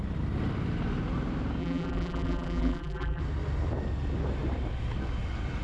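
Bajaj Pulsar 150's single-cylinder engine running as the bike pulls away and picks up speed gently, heard from the rider's seat.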